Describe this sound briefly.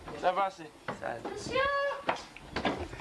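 People's voices in short calls and snatches of talk, with a few sharp knocks or clicks in between.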